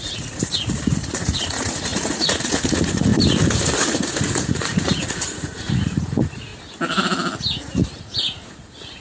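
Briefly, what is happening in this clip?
Navajo-Churro lambs running on a concrete patio: two stretches of rapid hoof patter and rustling.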